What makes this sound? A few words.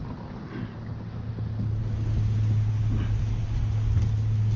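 motor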